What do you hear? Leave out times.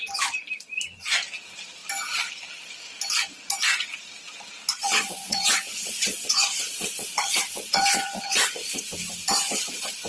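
A metal spatula scraping and clicking against a metal kadai as snails are stirred into a thick masala curry, some strokes ringing faintly.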